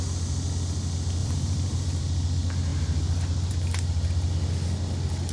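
Water running into a stone spring cistern, heard as a steady low rumble with a faint hiss above it and a few faint clicks.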